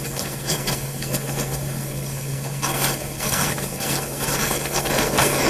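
Pencil sketching on paper: faint scratchy strokes that get busier about two and a half seconds in, with one sharp click near the end, over a faint steady hum.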